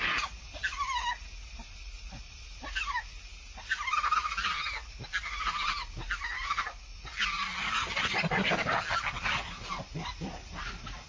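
Macaques giving harsh, squealing calls in short irregular bursts while two of them fight, the calls heaviest in the second half. There is a louder burst right at the start.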